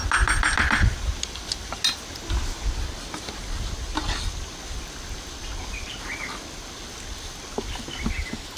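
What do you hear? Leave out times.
Wooden spoon knocking and scraping in a wooden bowl while crumbly maize-meal pap is mixed.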